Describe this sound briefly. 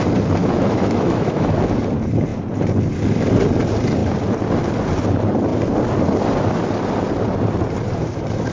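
Wind buffeting the microphone of a camera carried by a downhill skier, mixed with the hiss of skis sliding over snow: a loud, steady rushing that dips slightly now and then.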